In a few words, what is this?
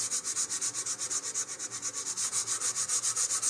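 sandpaper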